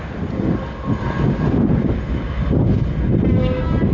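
Class 67 diesel locomotive, with its EMD two-stroke V12 engine, passing close at speed and pulling away, its engine and wheel rumble swelling and falling in gusts. Near the end a brief steady higher tone sounds over the rumble.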